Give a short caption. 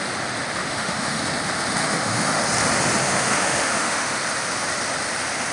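Small ocean waves breaking and washing up the shore.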